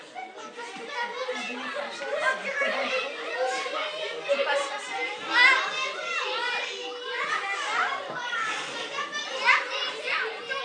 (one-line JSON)
{"title": "Champsecret, France - Lheure de manger", "date": "2021-03-18 12:00:00", "description": "Just a moment with children before they go eating.", "latitude": "48.61", "longitude": "-0.55", "altitude": "217", "timezone": "Europe/Paris"}